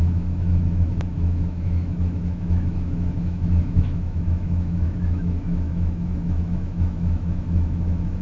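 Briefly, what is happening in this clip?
Train running, heard from inside the carriage: a steady low rumble of the ride.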